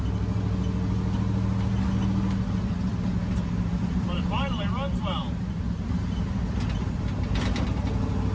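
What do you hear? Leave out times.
Twin-turbo destroked 6-litre V8 of a 1957 Chevy pickup heard from inside the cab while driving.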